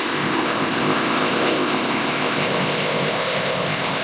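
Six-rotor multicopter's electric motors and propellers whirring steadily in flight, several hum tones drifting slightly in pitch as the throttle shifts.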